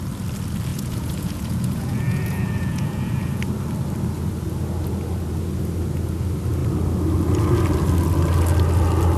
Burland Croft Trail, Trondra, Shetland Islands, UK - Seaweed, Shetland sheep, Arctic Terns
One of the things I have learnt in Shetland is that many crofters and farmers still supplement the diet that Shetland sheep enjoy on land with seaweed from the shoreline. At different points in the year either the seaweed is gathered in for the sheep, or they make their way down to the shore to eat the seaweed and though doing to glean some much-needed minerals for their diet. I have heard several accounts in the Tobar an Dualchais archives which refer to this practice, and Mary Isbister mentioned it to me too, while generously showing me all around the Burland Croft Trail. I was wondering if I might find some sounds which could describe in some way the relationship between seaweed and sheep. While exploring Tommy and Mary Isbister's land, I found that down by the shoreline, the seaweed was making exciting sounds. At each slight swell of the tide, millions of tiny, crackling-type bubbly sounds would rise up in a drift from the swirling wet leaves.
August 2013